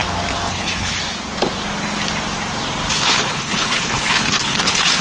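A few sharp knocks and clicks from garden containers being handled, the loudest about three seconds in, over a steady low hum.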